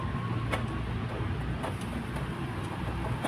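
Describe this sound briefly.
Old toothbrush scrubbing cleaning paste onto a greasy gas-stove burner, with a few light clicks as it knocks against the burner, over a steady low background rumble.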